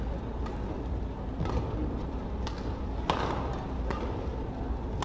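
Badminton rally: a shuttlecock struck back and forth by rackets, a string of sharp hits roughly a second apart, the loudest about three seconds in, over a steady low arena hum.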